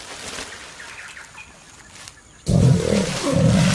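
Jaguars snarling and growling in an aggressive courtship clash between a male and a female. After a quiet stretch, a loud, low growl starts suddenly about two-thirds of the way through.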